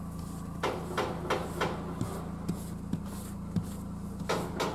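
Plastic snow brush knocking and scraping against a car's side window and door as snow and frost are brushed off: about ten sharp knocks in quick, irregular succession starting about half a second in, over the steady low hum of the car's idling engine.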